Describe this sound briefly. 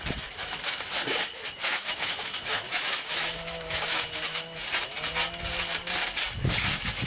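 Trampoline creaking and rasping in a quick, repeated rhythm as people bounce on it.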